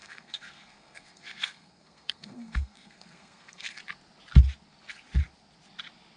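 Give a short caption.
Splitting a small birch log with a knife: the log is stood upright on the forest floor and the blade worked into its top, giving three dull thuds.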